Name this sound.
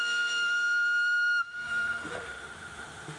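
steam whistle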